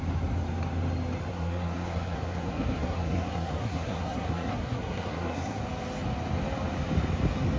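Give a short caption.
Hyundai HX300L tracked excavator's Cummins diesel engine running steadily under hydraulic load as the upper structure slews round, a steady higher whine over the low engine note.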